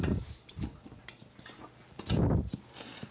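Metal tire spoons clicking against a dirt bike's spoked rim while the rear tire's bead is worked down and popped off the rim. Three dull thuds come from the tire, the loudest about two seconds in.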